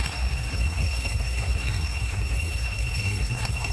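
Outdoor ambience: a steady low rumble with a thin, steady high-pitched tone over it, and a few faint scattered clicks.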